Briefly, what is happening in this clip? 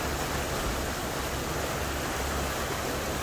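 Steady rushing and churning of floodwater as a car drives through a flooded street, with a low rumble underneath.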